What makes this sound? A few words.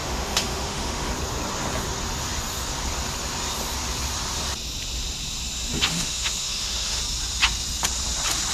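insects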